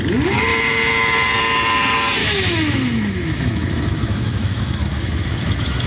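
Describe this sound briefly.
Motorcycles riding slowly past with a steady low engine rumble.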